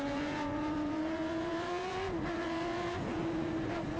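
Kawasaki ZX-10R's inline-four engine running under acceleration, its note rising steadily, then dipping briefly about two seconds in and holding a steady pitch after.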